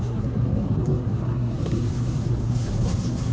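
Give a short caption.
Running noise inside a moving Shinkansen passenger car: a steady low hum and rumble from the train on the track.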